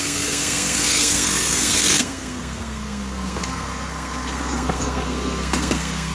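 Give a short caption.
A 4,000 PSI hot-water pressure washer driving a rotary surface cleaner over concrete: a loud spray hiss over a steady engine hum.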